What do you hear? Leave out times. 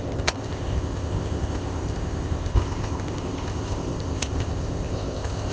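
Wind rumbling on the microphone over the steady rush of a wide river below a dam.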